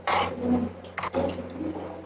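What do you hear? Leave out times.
A metal spoon clinks against a steel kadai and bowls while besan bhallas are deep-fried.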